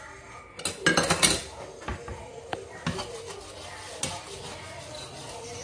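A spatula clattering and scraping in a frying pan of hot oil as garlic powder is stirred in. There is a burst of clatter about a second in, then a few separate knocks.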